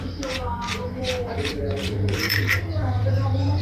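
Adjustment turret of a 6-24×50 rifle scope clicking as it is turned by hand, a regular run of short clicks about three a second, with one sharper click about two and a half seconds in.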